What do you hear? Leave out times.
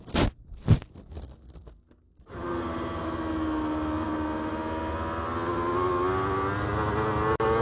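Onboard sound of a BMW M 1000 RR superbike's inline-four engine at racing speed, its revs rising and falling through gear changes and corners.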